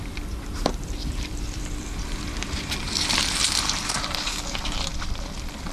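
Car tyre rolling slowly over brick paving, with a steady crackling of grit under the tread over a low, steady rumble. There is a sharp click about a second in and a louder, brighter spell of crackling around the middle.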